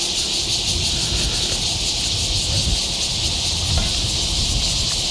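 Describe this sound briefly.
Steady high-pitched hiss of an insect chorus, unbroken throughout, with a faint low rumble underneath.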